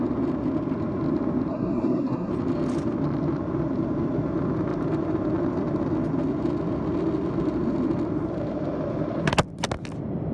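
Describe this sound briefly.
Steady drone of a jet airliner's cabin in cruise: engine and airflow noise heard from a window seat.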